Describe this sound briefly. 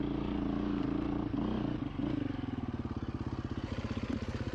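Husqvarna enduro motorcycle engine heard from on the bike, running at low revs over rough forest trail with the throttle blipped repeatedly.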